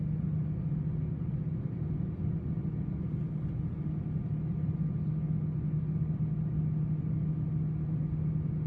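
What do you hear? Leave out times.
Steady drone of an Airbus A319's CFM56 jet engines running at low power, heard inside the cabin beside the wing, with a strong low hum that holds one pitch throughout and no spool-up.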